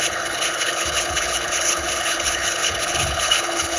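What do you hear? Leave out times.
Emerson 230-volt dual-shaft AC motor running with a steady whir, its bearings a little loud.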